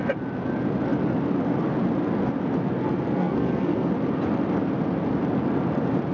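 Steady rushing road, wind and engine noise from a police patrol car driving at high speed, about 131 mph.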